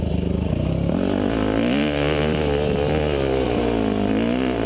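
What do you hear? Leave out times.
Yamaha YZ250F four-stroke single-cylinder dirt bike engine heard from the rider's helmet, revving up and down again and again through the gears on a trail.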